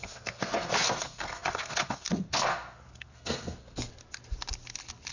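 Hands opening a cardboard trading-card box and handling the plastic-wrapped pack from inside: a run of clicks, crinkles and rustles, loudest a little over one and a half seconds in.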